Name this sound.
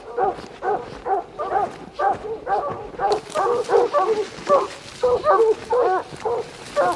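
hound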